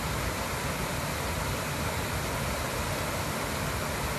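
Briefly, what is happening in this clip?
Steady rushing of a wide, low curtain waterfall: many thin streams of spring water spilling down a rock wall into a pool, an even splashing noise that does not change.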